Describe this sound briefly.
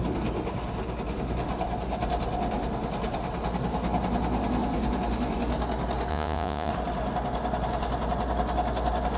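CTA Purple Line train running along elevated track, heard from inside the rear car.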